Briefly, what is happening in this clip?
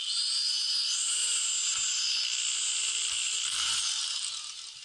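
Handheld electric drill boring into a wooden block, in three runs.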